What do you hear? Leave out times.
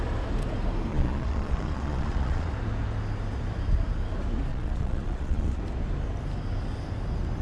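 Steady road traffic and car park background noise.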